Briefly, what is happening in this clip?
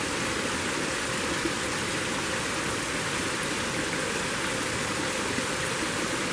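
Steady, even rush of a small creek running, with no breaks or changes.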